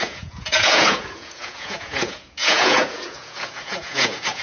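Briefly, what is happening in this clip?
A steel shovel scraping and scooping through a heap of gravel, sand and cement mix.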